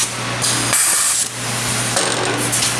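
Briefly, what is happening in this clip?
Pneumatic vertical form-fill-seal packing machine running with a steady hum, its air cylinders clicking and venting compressed air in two loud hisses.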